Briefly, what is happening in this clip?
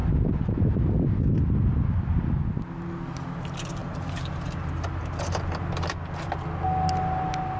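2008 Chevrolet Silverado engine idling steadily after a remote start.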